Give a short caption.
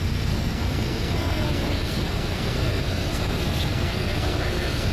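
Steady low rumble of a bus heard from inside the passenger cabin, with faint voices over it.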